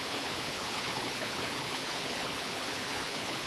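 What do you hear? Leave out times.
Loud, steady rush of a small waterfall pouring into a stream pool.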